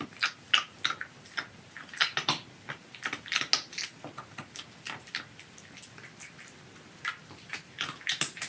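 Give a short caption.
A silver fox chewing and crunching hard, cold pieces of pear.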